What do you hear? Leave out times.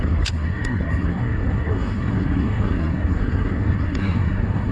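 Steady low outdoor rumble and hiss, with a few faint clicks.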